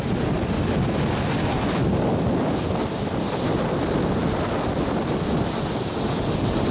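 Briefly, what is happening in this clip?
Strong wind buffeting the microphone over the steady rush of surf breaking on the beach.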